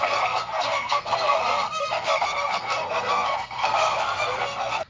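A flock of birds calling, many short calls overlapping at once; the sound cuts off suddenly near the end.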